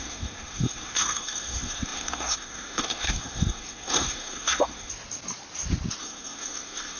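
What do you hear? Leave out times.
Footsteps on a muddy stream bank and in shallow water, with scattered clicks and knocks.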